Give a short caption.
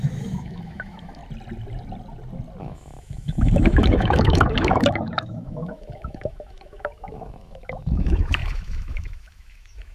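Scuba diver breathing through a regulator underwater.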